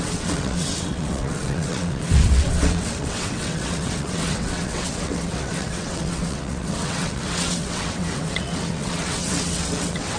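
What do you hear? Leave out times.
A whiteboard being wiped with an eraser.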